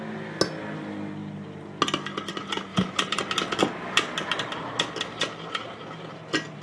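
Metal spoon stirring sweetened condensed milk into green tea in a glass measuring jug, clinking quickly against the glass from about two seconds in, with a few single taps before and after. A steady low hum runs underneath.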